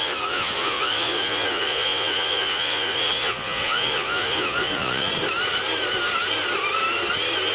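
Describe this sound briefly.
Backpack brush cutter's small engine running fast, its pitch wavering up and down as the home-made weeding head fitted in place of the blade works through tall weeds in the rice paddy.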